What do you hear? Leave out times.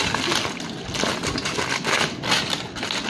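Aluminium foil crinkling and crumpling as a foil-wrapped package is unfolded by hand, in an irregular run of crackles.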